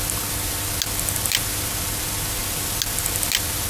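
Computer mouse clicking: five sharp clicks, mostly about half a second apart with a pause in the middle, over a low steady hum.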